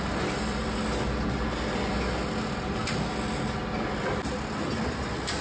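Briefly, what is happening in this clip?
Soap-making machinery running steadily with a drone, with occasional sharp knocks and clicks from the bars and metal parts being handled.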